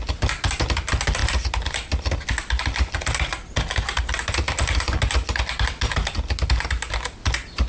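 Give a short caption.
Fast typing on a computer keyboard: a dense, irregular run of key clicks.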